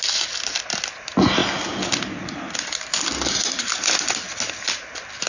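A small plastic bag crinkling as it is handled, in short irregular bursts with scattered light clicks.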